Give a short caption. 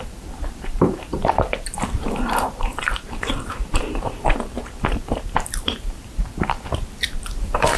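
Close-miked eating of crisp croffles (croissant waffles): crunchy bites and chewing, with irregular sharp crackles throughout.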